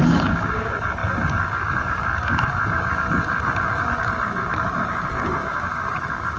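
HO scale model diesel locomotive running past with its train: a steady whine from the electric motor and gearing over a low rumble of wheels on the track, with a few faint clicks. A short bump at the very start is the loudest moment.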